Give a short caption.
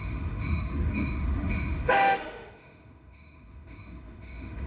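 Diesel freight locomotive's multi-tone air horn sounding a long, a short and a long blast at a level crossing, with the crossing bell ringing underneath.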